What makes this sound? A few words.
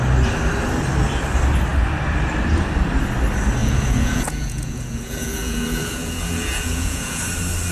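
traffic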